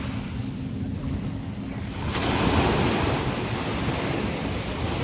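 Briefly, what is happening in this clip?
Surf washing onto the beach, with wind buffeting the microphone.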